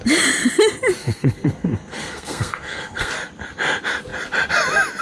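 A person's breathy vocal sounds: a quick run of short, falling-pitched cries in the first two seconds, then breathy gasps and panting.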